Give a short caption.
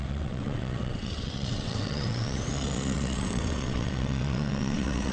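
Motorbike riding, heard from the rider's seat: a small engine running under a steady rush of wind and road noise.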